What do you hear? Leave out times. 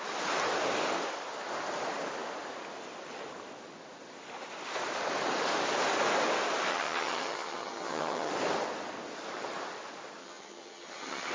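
Ocean waves washing in.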